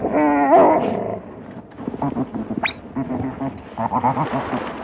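Coyotes squabbling over food: a high wavering yelp near the start, then rough growling and snarling, with a brief thin squeal about three seconds in.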